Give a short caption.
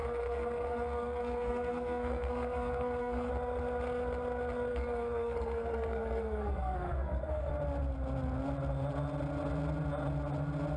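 Onboard sound of a model offshore powerboat's motor running at speed.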